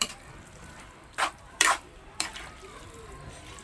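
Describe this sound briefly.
A wooden spatula tossing saucy spaghetti in a metal wok, with about five short scrapes and knocks against the pan.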